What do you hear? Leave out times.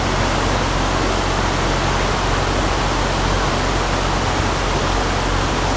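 A rocky trout stream rushing steadily over riffles: an even, unbroken wash of water.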